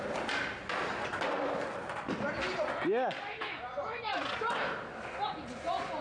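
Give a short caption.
Skateboards on concrete, stairs and a metal handrail: wheels rolling, boards clacking and hitting the ground in repeated sharp knocks, with voices in between.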